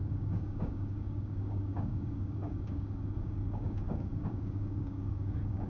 Istanbul - Berlin: Relocomotivication in Oradea, Romania
Sleeplessness witnesses the next relocomotivication. The romanian locomotive is being detached from the train. Although, this is just a guess, brought about by very indistinct vibrations going through the trains body in the very night.